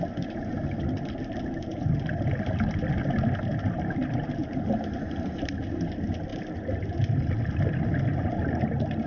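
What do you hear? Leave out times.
Underwater sound of scuba diving.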